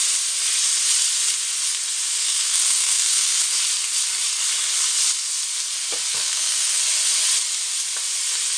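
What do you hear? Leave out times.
Beef steaks sizzling in hot rendered sheep fat-tail fat in a roasting pan as they are moved about with a wooden spatula.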